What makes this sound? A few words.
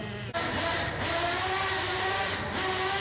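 RC truck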